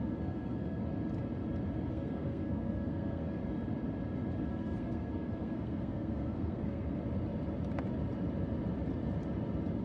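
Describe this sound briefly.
Airbus A321neo cabin noise on final approach: steady engine and airflow noise.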